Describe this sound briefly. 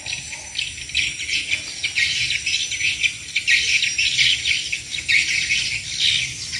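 A chorus of insects chirring in rapid pulses, with a few short bird calls now and then over a low background rumble.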